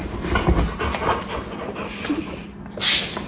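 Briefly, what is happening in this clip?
Rottweiler panting and breathing close by.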